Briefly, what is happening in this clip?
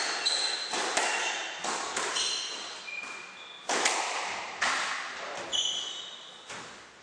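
A squash rally: the ball cracks off rackets and the walls in a quick, irregular run of sharp hits, each echoing in the enclosed court. Short high squeaks of shoes on the court floor sound between the hits.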